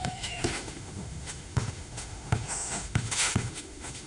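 Basketball bouncing on a concrete court during one-on-one play: about half a dozen sharp thuds at uneven spacing, with a brief scuffing hiss about three and a half seconds in.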